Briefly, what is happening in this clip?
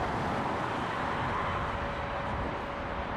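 Airliner jet engines running on the ground: a steady roar.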